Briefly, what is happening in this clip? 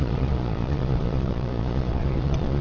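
NOAA Weather Radio alert for a tornado warning.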